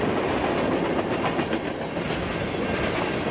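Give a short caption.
Freight cars of a mixed train rolling past: a steady rumble of steel wheels on rail, with repeated clacking as the wheel sets pass.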